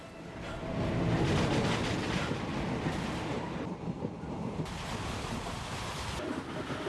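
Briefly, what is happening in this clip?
Moving passenger train heard from on board.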